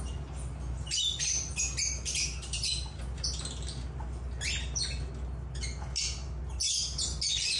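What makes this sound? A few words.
lovebird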